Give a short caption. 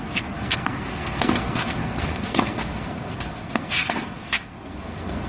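Tennis racket strings striking a ball and the ball bouncing on the court: a string of sharp pops at irregular intervals, some in quick pairs, over a steady outdoor background.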